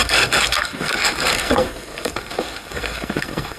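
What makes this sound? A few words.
saw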